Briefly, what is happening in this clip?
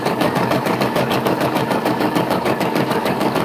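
Brother SE425 embroidery machine stitching out an embroidery design, the needle running in a fast, even rhythm of stitches at a steady level.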